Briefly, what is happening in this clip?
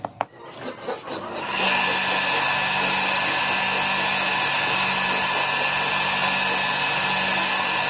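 Electric motor with a spindle-mounted sanding wheel running steadily while a black shoe sole piece is held against it, a constant whine over grinding hiss.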